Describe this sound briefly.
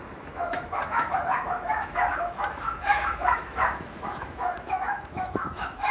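A dog whimpering and yipping in many short cries, one after another.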